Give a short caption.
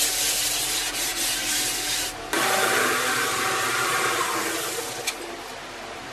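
A hand rubbing over the finished surface of a monkeypod (acacia) bowl mounted on the lathe, a soft steady rubbing with small ticks.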